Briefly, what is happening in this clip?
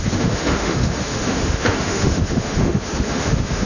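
Steady rumbling and rustling noise on the camera microphone.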